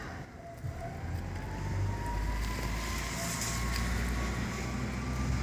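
A motor vehicle engine running under a low rumble, with a thin whine that dips about half a second in and then rises slowly and evenly.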